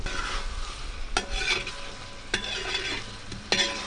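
Chicken masala with fried onions sizzling in a metal pot as metal tongs stir and scrape through it. The tongs knock against the pot three times, each knock followed by a faint ring of the metal.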